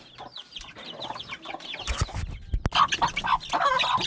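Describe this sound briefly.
Native chicks about a month old peeping loudly and repeatedly, with clucking, as they are caught by hand and separated from their mother hen into a wire cage.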